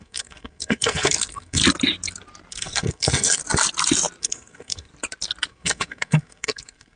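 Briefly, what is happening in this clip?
Chewing and crunching of dahi golgappe, crisp puri shells filled with curd, in irregular bursts of crackling bites.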